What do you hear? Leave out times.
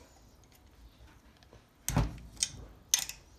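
Irregular metallic clicks and clinks of an open-end spanner working the outlet bolts off a stainless steel screw pump, with several duller knocks of tools and parts being set down on the workbench.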